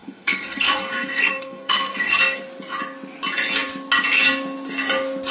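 A steel ladle scraping and clinking on a flat griddle pan as it spreads oil over the surface, in irregular strokes, with a faint steady hum underneath.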